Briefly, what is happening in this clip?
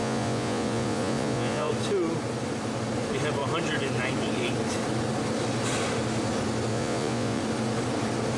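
Refrigeration condensing-unit fans running with a loud, steady mechanical drone and a low electrical hum, with faint voices in the background.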